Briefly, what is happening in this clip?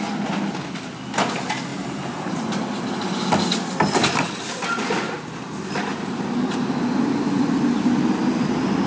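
Garbage truck on its collection route: the diesel engine runs steadily, broken by loud clanks and knocks as bins are handled and emptied.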